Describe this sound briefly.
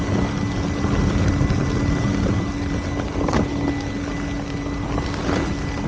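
Begode electric unicycles riding over a rocky dirt trail: steady tyre and trail noise with wind on the microphone and a steady low hum.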